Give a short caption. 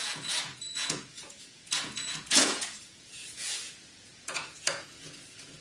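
Cordless DeWalt impact driver driving small screws through a plastic roller-blind bracket into a wooden slat, in several short runs with a thin motor whine.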